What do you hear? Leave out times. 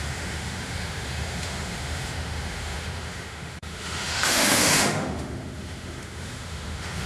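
Cordless impact wrench running in short bursts to tighten bolts on an aluminum frame brace.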